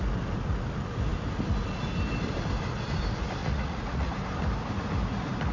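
Steady low rumble of a moving vehicle, even in level with no clear starts or stops.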